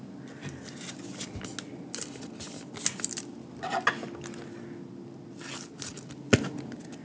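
Trading cards being slipped into plastic sleeves and rigid top loaders: soft plastic rustling with a few light clicks and taps scattered through.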